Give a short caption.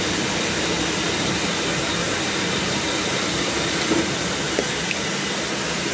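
Pégas fine-cut band saw running without cutting, a steady hum and hiss.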